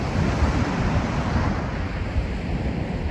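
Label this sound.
ocean waves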